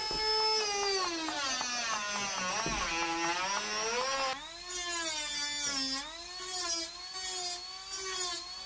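Cordless rotary tool with a cut-off wheel cutting metal: a high motor whine that sags in pitch as the wheel bites and climbs back as the load eases, dipping again and again in the second half.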